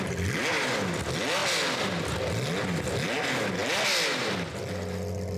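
Porsche 996-generation 911 GT3 RSR race car's flat-six blipped hard over and over, each rev shooting up and dropping straight back about once a second. Near the end it settles to a steady idle.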